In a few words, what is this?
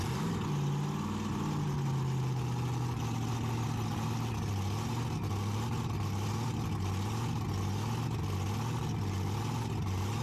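tractor engine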